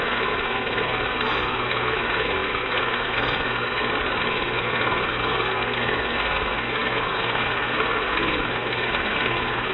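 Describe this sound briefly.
Film projector running: a steady mechanical whir and clatter that does not let up.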